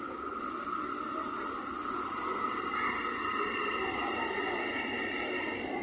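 Electric passenger train approaching the station: a steady hiss with a high-pitched whine. The highest part of the whine cuts off near the end.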